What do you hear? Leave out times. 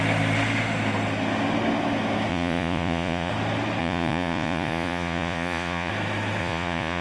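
New Holland skid steer loader's diesel engine running steadily under load as it pushes a fallen tree.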